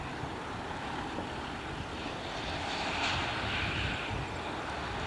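Bombardier Global Express business jet taxiing past, its two rear-mounted Rolls-Royce BR710 turbofans at low taxi power: a steady jet whine and rush that swells slightly about three seconds in.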